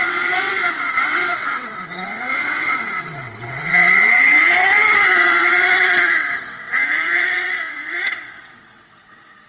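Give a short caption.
A 600cc kart cross engine revving up and down again and again as the kart drives off-road, its pitch rising and falling with each burst of throttle.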